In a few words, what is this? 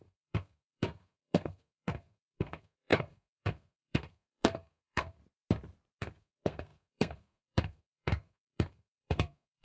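footsteps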